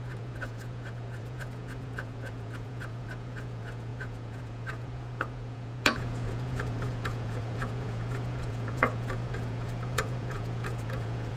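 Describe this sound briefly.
Screwdriver turning small brass screws into the cast-iron base plate of a Faraday fire bell mechanism.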